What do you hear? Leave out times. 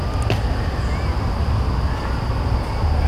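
Outdoor ambience: a low rumble and a steady high-pitched hum.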